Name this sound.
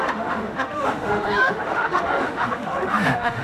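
audience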